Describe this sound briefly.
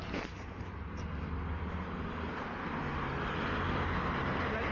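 Road traffic with a vehicle approaching on the adjacent road.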